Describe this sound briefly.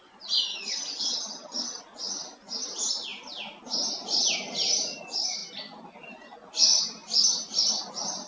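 Small birds chirping: many short, high calls in quick runs with brief pauses between them.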